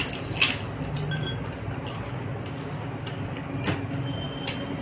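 Fingers working food on a paper plate, with about six sharp clicks and clinks, the loudest three in the first second or so and two more near the end; a couple of them ring briefly.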